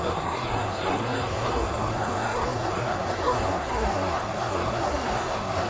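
Insects trilling on one steady high note over a soft, even outdoor hiss, with a few faint chirps in the first second and a half.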